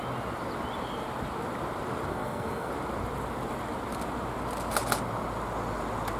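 Distant diesel railcar approaching, its low engine rumble growing in the last couple of seconds over a steady outdoor hiss. A pair of sharp clicks comes about four and a half seconds in, with a fainter click near the end and a couple of faint high chirps earlier.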